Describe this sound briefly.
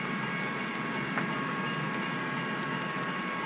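HO scale double-stack intermodal train cars rolling past on model track, a steady rolling rumble. A thin steady high tone runs through most of it.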